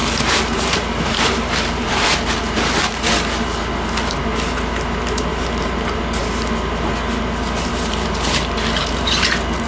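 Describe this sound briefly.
Bubble wrap and plastic packaging crinkling and crackling irregularly as a parcel is unwrapped by hand, over a steady low hum.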